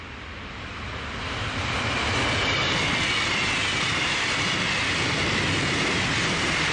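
Electric regional passenger train passing at speed. The rumble grows as it approaches, then about one and a half seconds in settles into a loud, steady rush of coaches going by, with faint high tones slowly falling in pitch.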